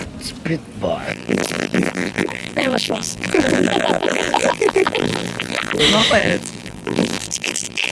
Wollankstraße, Soldiner Kiez, Wedding, Berlin - Wollankstraße 57A-D, Berlin - Beatbox battle by Toni and Roberto
Wollankstraße 57A-D, Berlin - 'Beatbox Battle' von Toni und Roberto.
Mitten in der Aufnahme wurde ich von Roberto, Toni und Tyson aufgegabelt, drei Jungs aus der Nachbarschaft. Wie sich herausstellte, waren zumindest zwei von ihnen äußerst talenierte Beatbox Artists, die sich angesichts des Mikrophons sofort in einen 'Beatbox Battle' stürzten.
Wollankstraße 57A-D, Berlin - Beatbox battle by Toni and Roberto.
In the course of recording I was interrupted by Roberto, Toni and Tyson, three teenagers from the neigbourhood. Two of them turned out to be astonishingly skilled beat box artists who immediately engaged in a 'beatbox battle'.
[Hi-MD-recorder Sony MZ-NH900 with external microphone Beyerdynamic MCE 82]